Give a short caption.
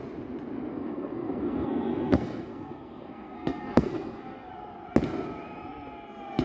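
Aerial fireworks.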